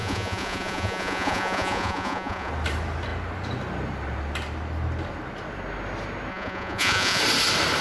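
Car engine running at idle under an open hood, a low steady hum that swells slightly midway. Near the end a sudden loud hiss cuts in over it.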